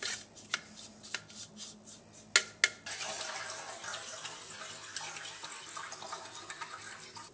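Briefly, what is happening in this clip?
Electric blade coffee grinder: a short pulse.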